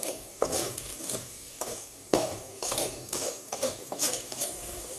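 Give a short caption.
Eggs sizzling in hot oil in a metal kadai while a metal slotted spatula scrapes and knocks against the pan, scrambling them.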